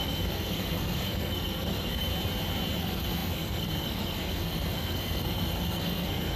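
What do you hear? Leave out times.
A steady mechanical drone with a thin high whine on top, holding an even pitch and level.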